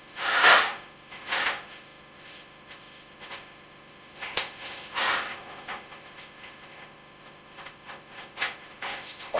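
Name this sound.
inspection camera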